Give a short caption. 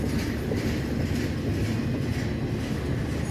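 Double-stack intermodal well cars of a freight train rolling past at low speed: a steady heavy rumble of steel wheels on rail.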